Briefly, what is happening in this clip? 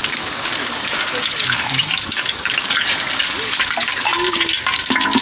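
Green chillies deep-frying in hot oil in a large wok: a steady sizzle full of crackles, as a perforated metal skimmer stirs and gathers them in the oil.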